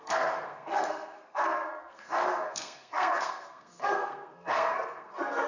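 German shepherd barking repeatedly as it is agitated by a decoy in protection bite work, about ten loud barks at a little more than one a second.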